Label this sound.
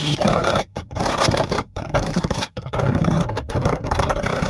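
metal file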